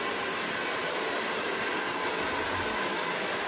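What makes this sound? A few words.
hair dryer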